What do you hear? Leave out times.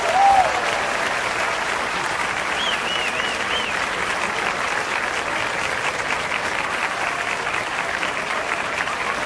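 A large outdoor crowd applauding and cheering after an orchestral performance.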